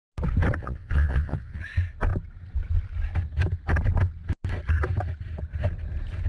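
Kayak paddle strokes splashing and water slapping against the plastic hull of a sit-on-top kayak in choppy sea, irregular splashes and knocks over a steady low rumble.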